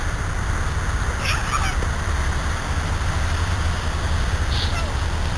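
Wind rumbling steadily on the microphone, with a short call about one and a half seconds in and a briefer one near four and a half seconds in.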